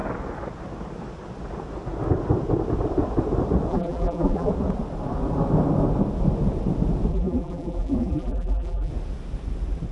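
A long roll of thunder. It breaks in suddenly, swells to its loudest around the middle and rumbles away over the last few seconds.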